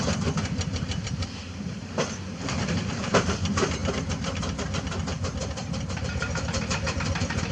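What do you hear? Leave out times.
Diesel engine of a Hyundai 220 hydraulic excavator running as it digs and loads dirt into a dump truck.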